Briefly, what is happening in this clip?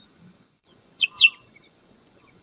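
Sooty-headed bulbul calling.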